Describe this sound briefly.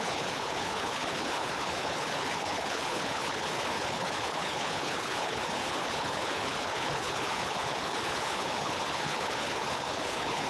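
Fast rocky stream rushing over boulders in white-water rapids: a steady, unbroken rush of water.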